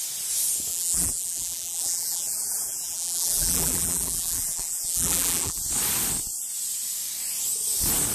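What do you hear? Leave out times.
Compressed air hissing steadily from a blow gun, blowing sawdust off a freshly sanded wooden bench top. It starts abruptly and swells and eases several times as the nozzle moves.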